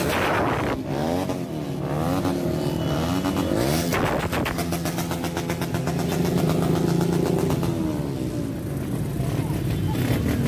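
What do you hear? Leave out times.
Many scooter and small motorcycle engines running and revving as a convoy rides slowly past at close range, the engine notes rising and falling as each bike passes.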